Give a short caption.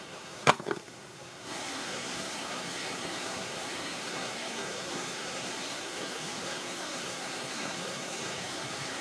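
Flowing water, heard as a continuous rushing.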